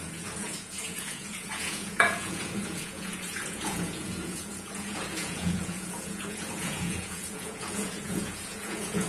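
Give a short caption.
Dishes and utensils clattering in a kitchen, about seven sharp knocks.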